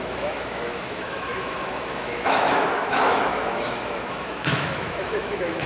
Union Station Ambience 001
Ambience inside Union station Chicago.